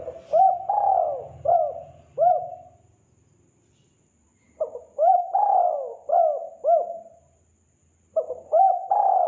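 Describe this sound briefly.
Spotted dove (tekukur) cooing.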